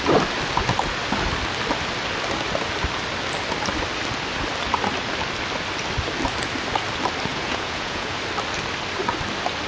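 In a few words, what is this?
water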